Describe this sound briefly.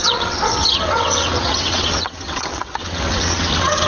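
Birds chirping with many short, quick calls over a low, steady background rumble.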